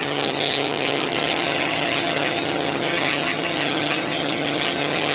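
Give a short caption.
Stanley air compressor running steadily, with the hiss of an air blow gun coming and going as it blows dust out of a desktop PC case.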